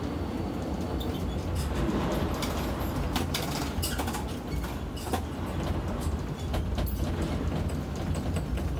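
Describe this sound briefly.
Container crane's hoist machinery heard from inside the operator's cab: a loud, steady low rumble with constant rattling and clicking and a faint high whine, as the spreader is run down into the ship's hold and back up.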